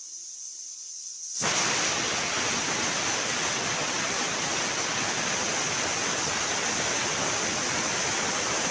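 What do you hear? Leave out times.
Pressure cooker letting off steam through its weighted whistle valve.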